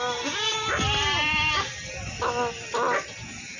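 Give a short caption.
A goat bleating again and again.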